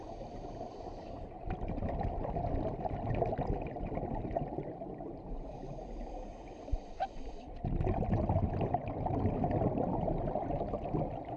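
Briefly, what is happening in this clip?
Scuba diver breathing through a regulator underwater.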